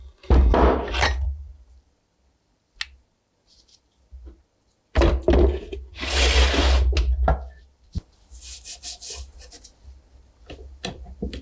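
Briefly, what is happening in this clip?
Rusty metal airgun parts clattering and knocking in a wooden crate as they are lifted out and set down.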